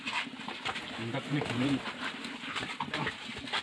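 A person's short, wordless vocal sounds about one to two seconds in, among scattered knocks and shuffling footsteps as several people move through a doorway together.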